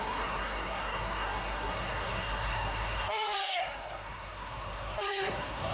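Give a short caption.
Freight train of hopper wagons passing on the rails.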